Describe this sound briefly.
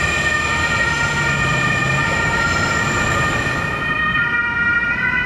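German ambulance two-tone siren (Martinshorn) sounding continuously, stepping back and forth between two pitches.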